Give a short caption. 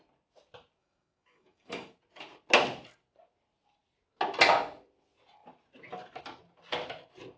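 Scattered clicks, knocks and clatter of plastic trim being worked loose as the black plastic windscreen cowl panel of a 1992 Honda Civic is pried free and lifted out.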